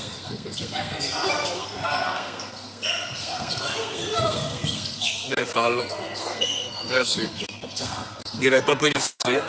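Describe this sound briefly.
Basketball bouncing on a hardwood gym floor during live play, with repeated short thuds, and players' and coaches' indistinct shouting. All of it rings with the echo of a large sports hall.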